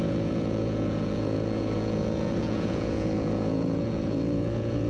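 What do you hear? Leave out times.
Motorcycle engine running at a steady cruise.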